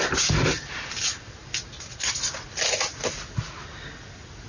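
A planner page turning and being pressed flat, then a few light paper crinkles and ticks as a printed sticker is peeled off its backing sheet.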